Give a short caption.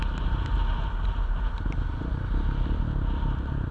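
Motorcycle being ridden on a rain-wet road: the engine runs and revs up through the gears several times over a heavy low wind rumble and the hiss of the tyres.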